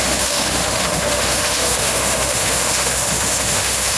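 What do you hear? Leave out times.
1958 Fordson Dexter tractor's three-cylinder diesel engine running steadily under load as it pulls a 1941 McCormick reaper and binder cutting oats. The binder's moving mechanism clicks and clatters irregularly over the engine.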